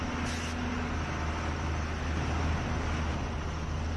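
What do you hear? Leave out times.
Diesel truck engine running steadily with a deep drone, heard from inside the cab as it drives over a rough dirt road.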